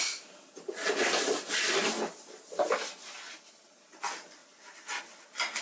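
Small metal medals clinking and rattling against each other as they are handled, in irregular bunches of clicks with short pauses between.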